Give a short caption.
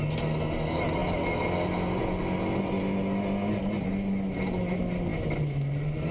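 Turbocharged four-cylinder engine of a Renault Mégane N4 rally car, heard from inside the cockpit, running hard at full load on a stage, its pitch rising and falling as the revs change.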